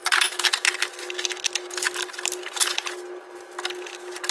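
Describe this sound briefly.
Irregular light clicks and small rattles from hands working the NOx sensor's wiring, plastic clips and cable ties against the exhaust underbody, over a faint steady hum.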